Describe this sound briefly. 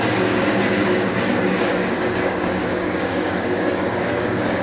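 Horizontal metal-cutting bandsaw running and sawing through a flat steel bar.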